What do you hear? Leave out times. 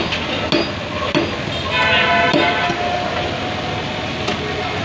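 Heavy cleaver chopping beef on a thick wooden chopping block.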